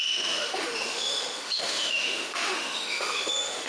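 Badminton players' court shoes squeaking on the indoor court floor in many short high-pitched chirps, with a couple of sharp racket hits on the shuttlecock.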